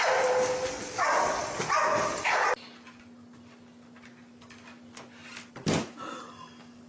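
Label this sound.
dog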